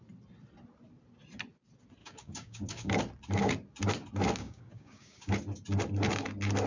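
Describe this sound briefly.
A 12-needle industrial sewing machine stitching denim on a test run; the owner says its puller is not pulling the fabric.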